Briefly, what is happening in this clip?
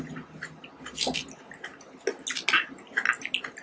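Close-up wet eating sounds: fruit jelly with grapes and pineapple being chewed and squished in the mouth, with a spoon scraping and tapping the plastic cup. The sound is a steady run of many short, sharp clicks and squelches.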